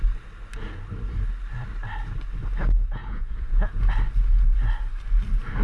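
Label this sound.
dirt bike handling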